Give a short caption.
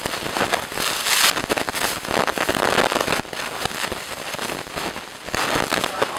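Cherry-strawberry jam boiling hard in a pot, bubbling with dense, irregular crackling and popping as it is stirred with a wooden spoon.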